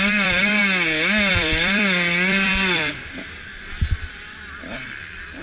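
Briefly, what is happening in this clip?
Motocross bike engine ridden hard around a rough sand track, its revs rising and falling quickly and unevenly as the throttle is worked through bumps and ruts.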